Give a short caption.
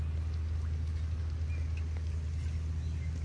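Live prawns and water being shaken out of a bamboo cage trap into an aluminium pot: faint scattered clicks.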